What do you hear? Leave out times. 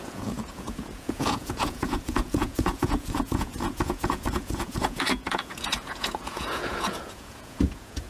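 A 4BA box spanner being turned on the nut holding an aluminium electrolytic capacitor canister to a radio's metal chassis: irregular small metallic clicks, taps and scrapes.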